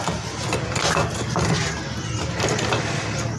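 Light metallic clinks and clicks of a Honda CD motorcycle's gearbox gears and shafts being seated by hand in the open crankcase. A cluster of them comes about half a second in, with a few more later, and it goes quieter near the end.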